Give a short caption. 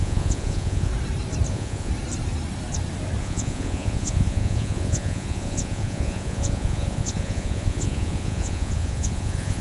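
Wind rumbling on the microphone over open grassland.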